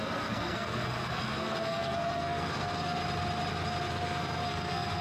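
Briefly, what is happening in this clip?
Lance metal lathe switched on.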